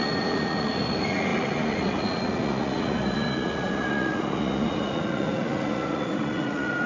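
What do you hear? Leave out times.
Helicopter turbine engine and rotor heard from inside the cabin: a steady whine over the running rotor.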